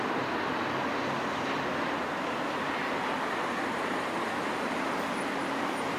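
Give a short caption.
Steady outdoor rumble of distant road traffic and rail activity.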